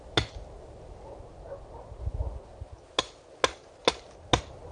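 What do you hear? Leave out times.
Small hatchet chopping at a wooden pole.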